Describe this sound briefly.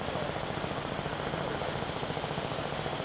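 A steady mechanical drone with a fast, even flutter, at an unchanging level.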